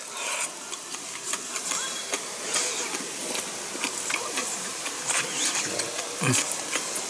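Close-up eating sounds: a sip from a soup bowl, then chewing with many small wet mouth clicks and smacks. A brief low hum from the eater about six seconds in.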